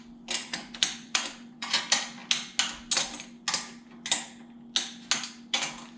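Hand ratchet worked in quick, even strokes, giving sharp metallic clicks about three times a second.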